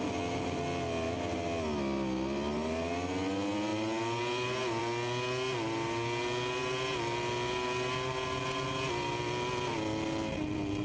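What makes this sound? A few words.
motorcycle engine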